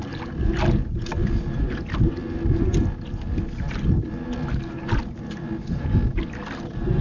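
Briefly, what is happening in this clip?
Water slapping and sloshing against a small outrigger canoe's hull, with wind on the microphone and irregular knocks while a longline is hauled in by hand. A steady faint hum runs underneath.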